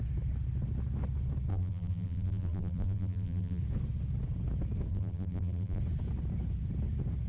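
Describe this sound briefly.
Steady low rumble of wind buffeting the microphone over the road noise of a moving car.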